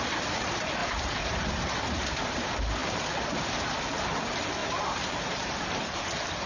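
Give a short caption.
Hailstorm: hailstones pelting down in a dense, steady hiss with many scattered sharp clicks from individual stones striking.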